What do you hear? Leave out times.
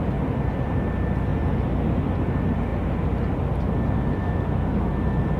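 Steady low rumble and hiss of harbour ambience, with a faint steady high whine.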